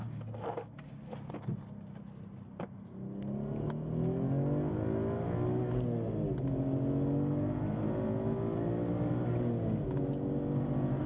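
Audi S4 B5's tuned 2.7 twin-turbo V6 idling under a few knocks and clatters, then accelerating hard from about three seconds in, heard from inside the cabin. Its pitch climbs, drops sharply at two upshifts, and climbs again, on a wide-open-throttle run logging the air-fuel ratio.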